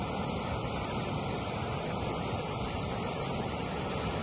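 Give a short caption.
Floodwater rushing as a steady noise of moving water, with low rumbling wind on the phone's microphone in the first part.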